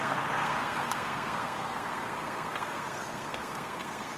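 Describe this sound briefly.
A car driving past.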